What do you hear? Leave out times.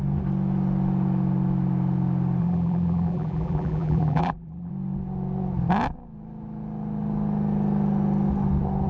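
BMW E92 M3's V8 through an Eisenmann Race exhaust with a Macht Schnell X-pipe, driven on the road. It cruises and coasts with the pitch slowly falling, with a few sharp cracks as the throttle closes.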